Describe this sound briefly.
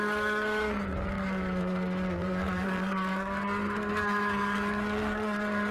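125cc TAG two-stroke kart engine heard onboard at race pace.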